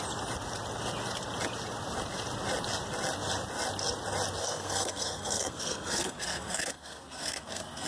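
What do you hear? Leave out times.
Hacksaw blade of a small water-wheel-driven model sawmill rasping through a piece of balsa wood in rapid, irregular strokes, over the steady splash of water falling onto the wheel.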